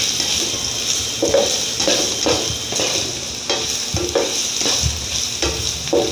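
Chopped red onions, garlic and ginger sizzling in hot coconut oil in a non-stick frying pan, with a spatula scraping and knocking against the pan in repeated, uneven stirring strokes over a steady hiss.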